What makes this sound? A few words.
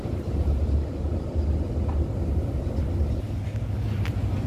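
boat engine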